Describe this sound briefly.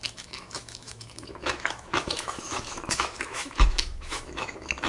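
A person eating spicy cold buckwheat noodles and napa cabbage kimchi close to the microphone.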